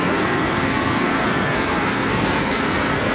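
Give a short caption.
Copper cable granulating machinery running with a steady, even din.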